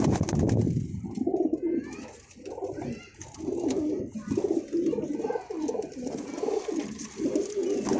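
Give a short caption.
Many domestic pigeons cooing together in a loft, a continuous low warbling chorus.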